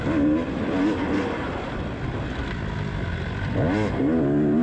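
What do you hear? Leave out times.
Dirt bike engine revving up and down as it is ridden hard on a rough trail.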